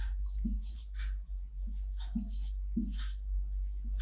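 Marker pen writing on a whiteboard: a series of short, quiet strokes as digits are written one after another.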